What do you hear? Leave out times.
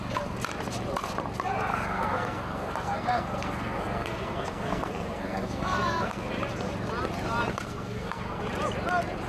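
Pickleball paddles striking a hard plastic ball during a doubles rally, short sharp pops at irregular intervals, over steady chatter from people nearby and a low hum.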